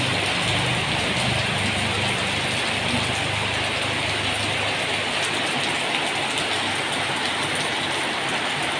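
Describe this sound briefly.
Steady rain falling on a garden, a continuous even hiss.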